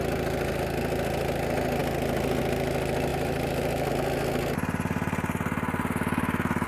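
An engine running steadily, with its note changing abruptly about four and a half seconds in to a more evenly pulsing run.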